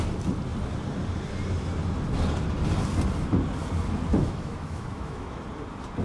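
Tram in motion, heard from on board: a steady low rumble of steel wheels on rails with a low motor hum and a few knocks from the track. The sound grows quieter toward the end.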